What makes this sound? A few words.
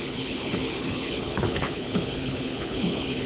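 background hum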